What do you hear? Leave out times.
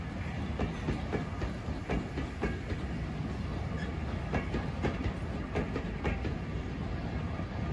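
Chocolate-and-cream passenger coaches rolling past at close range, their wheels clicking steadily over the rail joints.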